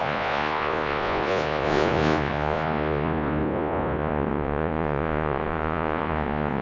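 Dassault Rafale fighter's twin Snecma M88 jet engines running loud and steady in afterburner through a display manoeuvre, with a harsher, louder stretch about one and a half to two and a half seconds in.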